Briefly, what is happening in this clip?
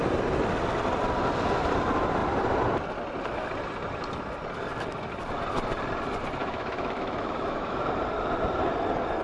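Motorcycle riding along, heard from a helmet-mounted action camera: wind rushing over the microphone with the engine running underneath.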